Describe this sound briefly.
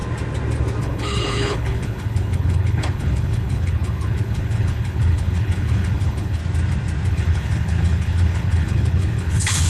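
Volvo diesel engine of a rebuilt Y1 railcar running steadily, heard from the driver's cab while under way. A few brief pitched tones and several bursts of hiss.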